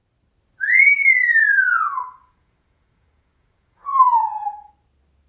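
African grey parrot whistling twice: a long whistle about half a second in that rises briefly and then slides down in pitch, and a shorter, lower falling whistle near the end.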